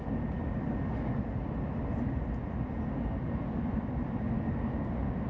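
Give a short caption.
Steady rumble and rushing noise inside the passenger car of a Shinkansen Hikari bullet train running along the line, with a faint steady whine over it.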